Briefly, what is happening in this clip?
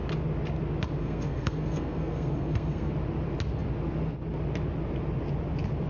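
Ship's engine and machinery running, a steady low drone with a constant hum, with scattered sharp taps and knocks on top.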